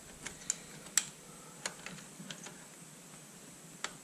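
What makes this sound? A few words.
screwdriver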